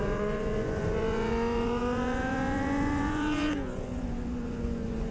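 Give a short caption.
Suzuki Hayabusa's inline-four engine under hard acceleration, its note rising steadily.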